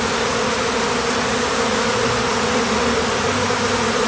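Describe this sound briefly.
Steady, unbroken hum of many Japanese honeybees flying around their hive: a colony at swarming time.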